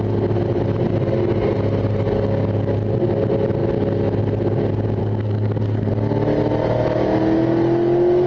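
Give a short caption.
1973 Ford XA Falcon coupe race car's engine at racing speed, heard from inside the cabin.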